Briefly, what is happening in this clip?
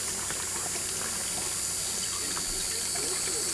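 Water running steadily over the ribbed matting of a Gold Hog washer mat, fed by a small pump, as it washes gold concentrates down; a steady low hum runs under it.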